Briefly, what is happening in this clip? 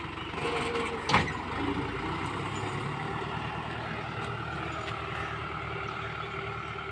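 Tractor diesel engine running steadily while pulling a seed drill.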